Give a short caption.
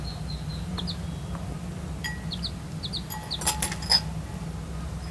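Ducklings peeping in short, high chirps.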